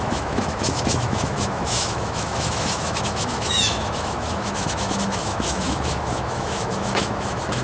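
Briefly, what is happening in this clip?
Paint being rubbed across a board panel by hand, a continuous scratchy rubbing with many small scrapes.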